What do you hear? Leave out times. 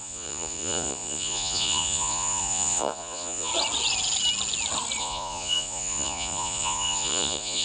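Male lions growling as they feed on a zebra carcass, with a few sharp clicks.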